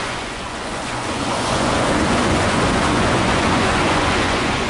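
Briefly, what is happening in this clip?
Ocean surf washing onto the beach in slow swells.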